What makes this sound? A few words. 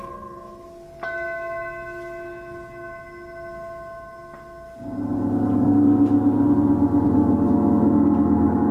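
gong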